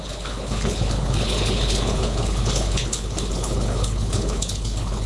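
Wood fire burning in a mangal (grill), with a steady hiss and many small crackles and pops.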